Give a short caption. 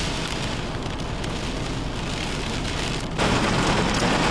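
Heavy rain and strong wind of a severe thunderstorm, a steady rushing hiss.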